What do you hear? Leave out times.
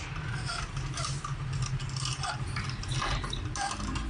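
Filament spool dispenser running on its small brushed DC motor: a low steady motor hum with irregular clicking and ticking from the plastic spool gears as they turn.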